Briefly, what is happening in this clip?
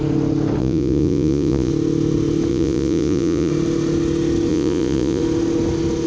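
Quad bike (ATV) engine running under way.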